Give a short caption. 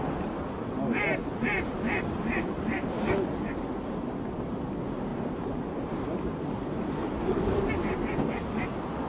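Ducks quacking in several quick runs of rapid, evenly spaced quacks, over a steady bed of wind and water noise.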